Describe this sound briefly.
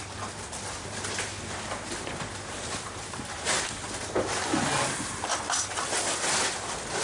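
Rustling and handling of cloth prayer mats.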